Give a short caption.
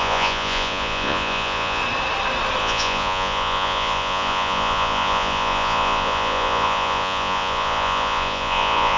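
Steady road and tyre noise heard inside a car's cabin while cruising at about 108 km/h on wet asphalt.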